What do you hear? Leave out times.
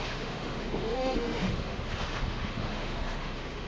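Steady low hum of a boat's running machinery with some wind on the microphone.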